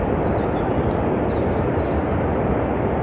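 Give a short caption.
Steady rush of a waterfall, with a continuous high insect trill over it and scattered brief bird chirps.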